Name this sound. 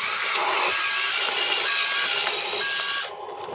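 RC excavator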